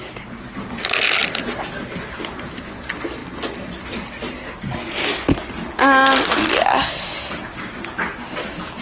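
Rustling and handling noises as grain is hand-fed to a barn animal, with a sharp knock about five seconds in and a short pitched vocal sound just after it.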